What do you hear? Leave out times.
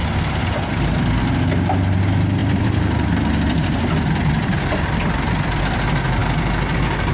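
Mobile crane's engine running steadily at low speed.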